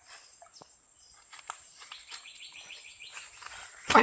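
A wild bird calling with a quick run of repeated chirps over a steady high-pitched insect hum, with light rustles and steps through undergrowth. Near the end comes a short, loud vocal sound from a man, falling in pitch.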